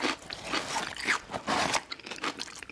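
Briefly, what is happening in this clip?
Close-miked eating: repeated crisp crunching bites and chewing of raw celery and carrot sticks, full of quick crackles.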